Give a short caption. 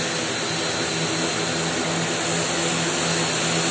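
ATR 72 turboprop's twin Pratt & Whitney Canada PW127 engines and propellers running at taxi power: a steady drone with a high whine.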